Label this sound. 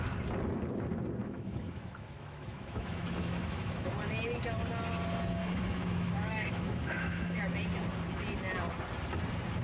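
wind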